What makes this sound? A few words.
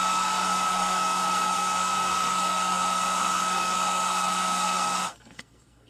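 heat gun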